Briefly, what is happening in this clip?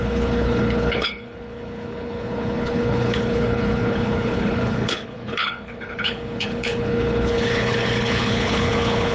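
Cooking on an induction hob.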